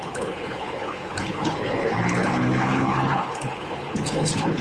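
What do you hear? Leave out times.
Computer keyboard typing and mouse clicks: scattered single clicks and keystrokes.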